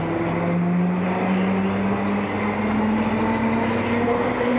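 MTR East Rail line electric train heard from inside the car: the traction motors whine in a smoothly rising pitch as the train accelerates away from a station, over the steady rumble of wheels on track.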